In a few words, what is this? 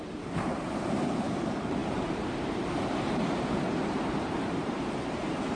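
wind and waves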